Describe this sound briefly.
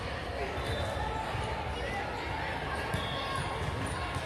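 Busy gym hall during volleyball warm-ups: many voices talking and calling out, volleyballs being hit and bouncing on the hardwood court, with short high sneaker squeaks several times, all in a large echoing hall.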